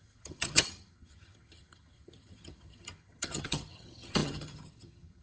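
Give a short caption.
A door being opened and closed, with clicks and knocks.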